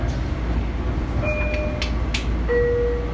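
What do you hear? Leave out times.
Steady rumble of a moving LIRR commuter train heard from inside the car.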